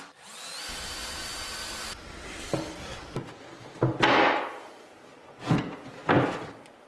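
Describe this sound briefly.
18-volt cordless drill driving screws in short runs, each spinning up with a rising whine.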